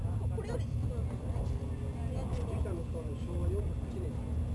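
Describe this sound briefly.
Cabin noise inside a moving N700 series Shinkansen: a steady low rumble with a steady hum above it, and indistinct voices talking in the background.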